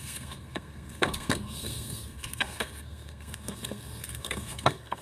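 Irregular clicks, knocks and rattles of a homemade fin-drive linkage, made of PVC pipe, EMT conduit and a plywood fin, as its tiller is worked back and forth by hand.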